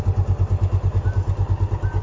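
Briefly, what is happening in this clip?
Suzuki Gixxer motorcycle's single-cylinder engine running with a fast, even exhaust beat, its pitch rising and falling several times as the throttle opens and closes.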